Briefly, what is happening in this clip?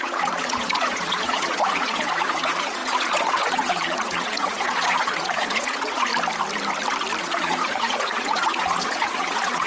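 Running water trickling and splashing steadily, like a small stream, as a continuous bed of sound.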